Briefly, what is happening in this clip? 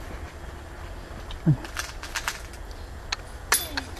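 Footsteps on a hiking trail: irregular crunches and clicks.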